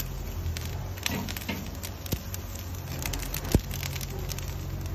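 Boneless beef short ribs searing over hot charcoal on a grill grate: sizzling with dense fine crackling over a low steady hum. There is a single sharp click about three and a half seconds in.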